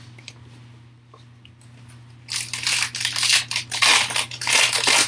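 Foil trading-card pack wrapper being torn open and crinkled by hand: a run of crackling and tearing that starts about two and a half seconds in, after a quiet start.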